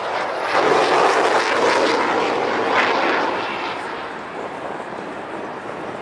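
MiG-21 LanceR fighter's Tumansky R-13-300 turbojet in afterburner, a loud rushing jet roar that swells about half a second in. From about three and a half seconds in it fades as the jet moves away.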